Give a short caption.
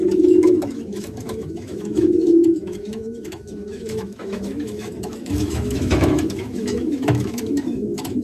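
Racing pigeons cooing over and over in their loft nest boxes, a run of low, pulsing calls.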